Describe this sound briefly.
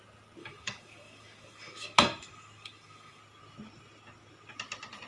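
Kitchen clatter of cookware being handled.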